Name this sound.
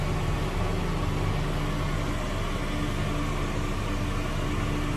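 exhaust fan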